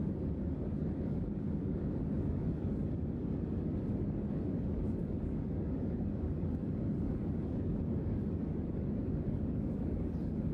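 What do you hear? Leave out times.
Steady cabin noise inside an Airbus A320-212 climbing after takeoff: a low, even rumble from its CFM56 engines at climb thrust and the airflow over the fuselage, with a faint steady hum running through it.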